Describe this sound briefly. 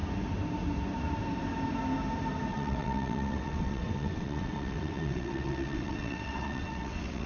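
Kawasaki C151 metro train arriving and braking, its whine gliding steadily down in pitch as it slows over the rumble of the wheels.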